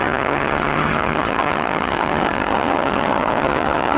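Steady jet noise from a formation of Alpha Jet trainers flying overhead, with crowd voices mixed in.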